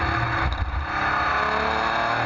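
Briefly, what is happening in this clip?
Racing prototype's engine heard from inside the cockpit at speed, revving up through the gears over and over.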